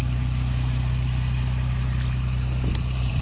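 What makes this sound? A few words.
boat engine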